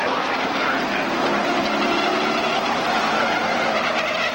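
Stock cars racing around an oval track, several engines running together in a steady, continuous drone.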